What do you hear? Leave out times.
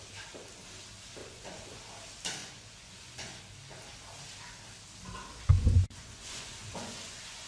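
Chicken and vegetables sizzling in a wok while a wooden spatula stirs and scrapes through them, in a string of short scrapes.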